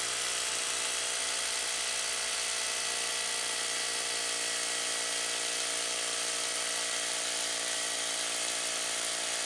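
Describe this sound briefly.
DEKTON cordless three-function rotary hammer drill running steadily, hammer-drilling a 10 mm masonry bit into a block of bluestone. It bores in easily without needing to be pressed down.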